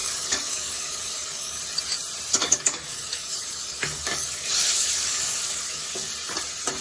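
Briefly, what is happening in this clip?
Wet spice paste of red chilli, turmeric and coriander powder mixed with water sizzling in hot oil with fried onions in a stainless steel kadai.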